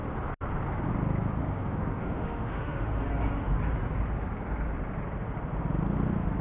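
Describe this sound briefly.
Motorcycle ride in traffic: steady engine and road noise from the rider's own bike.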